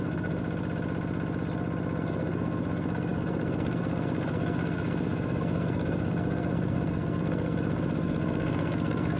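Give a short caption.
Kubota two-wheel walking tractor's single-cylinder diesel engine running steadily under load as its cage wheels plow through a flooded rice paddy, growing gradually louder as it comes closer.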